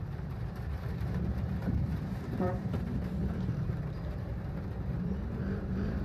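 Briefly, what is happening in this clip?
Road traffic: a steady low rumble of car engines.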